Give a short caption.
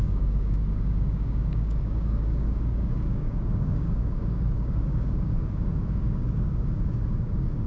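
Maruti Suzuki Swift Dzire car on the move: a steady low rumble of engine and road noise.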